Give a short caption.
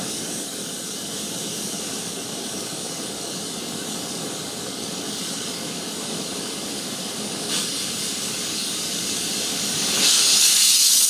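A gas welding torch lights with a sharp pop as a spark striker is held at its nozzle.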